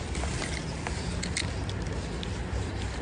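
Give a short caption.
Steady outdoor background noise, mostly a low rumble of wind on the microphone with a faint hiss of flowing creek water, broken by a few faint clicks.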